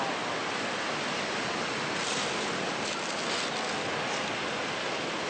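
Small surf waves breaking and washing up the beach in a steady rush of white water, with a few louder splashes about two to three and a half seconds in.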